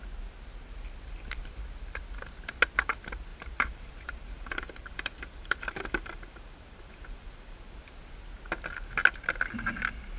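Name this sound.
fishing gear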